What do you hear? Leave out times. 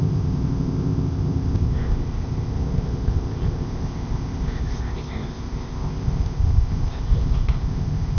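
A boat motor running with a steady low hum.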